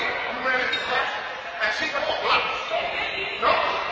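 Indistinct talking between people, with two sharp knocks, about two seconds in and near the end.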